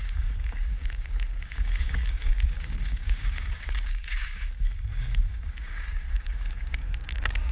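Skis hissing and scraping over snow on a downhill run, with many small crackling clicks from the edges. A constant low wind rumble sits on the camera microphone.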